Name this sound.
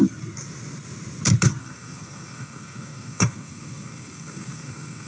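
clicks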